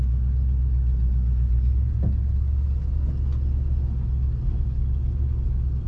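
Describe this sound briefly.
The AMC 360 V8 of a 1986 Jeep Grand Wagoneer runs with a steady low rumble.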